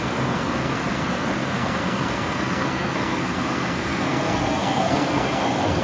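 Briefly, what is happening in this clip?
Blown film extrusion line running at production speed.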